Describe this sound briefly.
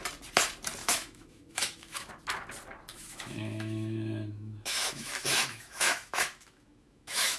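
Printer paper being cut with the short blade of a Leatherman Free T4 multitool: quick runs of scratchy slicing strokes and crinkling of the sheet as the blade saws and tears through it, with two short pauses.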